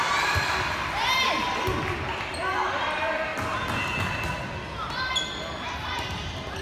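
Volleyball being struck and bouncing during a rally on a gym's hardwood court, the hits sounding as short knocks. Players and spectators call out throughout, echoing in the large hall.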